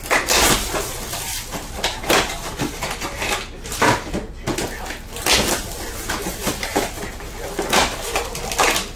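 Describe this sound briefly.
Wrapped Prizm trading-card packs and boxes handled by hand: irregular crinkling and rustling of the pack wrappers.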